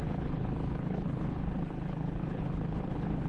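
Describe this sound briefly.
2017 Royal Enfield Classic 500's single-cylinder engine and exhaust note at a steady cruise, recorded on the moving bike.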